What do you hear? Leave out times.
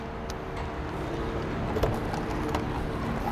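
City street traffic noise fading up.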